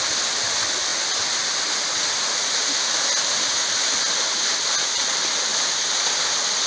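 Steady rush of a thin waterfall falling onto rock, its flow reduced.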